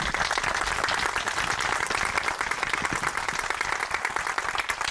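A group of people applauding: dense, steady hand clapping that thins out near the end.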